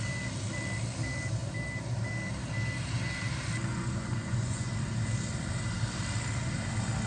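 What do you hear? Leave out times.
Steady low rumble of a motor vehicle's engine and road noise.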